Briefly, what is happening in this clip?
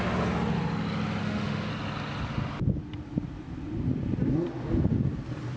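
1957 Chevrolet Bel Air's 283 cubic-inch V8 running through its dual exhaust as the car pulls away and drives past, over several spliced shots. The engine note rises and falls with the throttle, and drops out briefly at the cuts.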